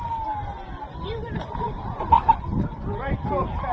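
Scattered shouts and calls of players and sideline spectators at a youth football match, too distant to make out, over a steady low rumble of wind on the microphone. A faint tone, slowly falling in pitch, fades out about a second in.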